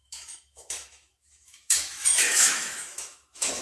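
Electrical wire being pulled through conduit into a ceiling junction box: a couple of short scraping rustles, then a longer, louder scrape about two seconds in and another shorter one near the end, over a low steady hum.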